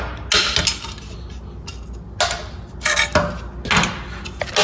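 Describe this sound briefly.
A steel clutch pedal assembly being taken apart on a metal bench: irregular clanks, clicks and short rattles of metal parts and hand tools. The clatter comes in busy spells.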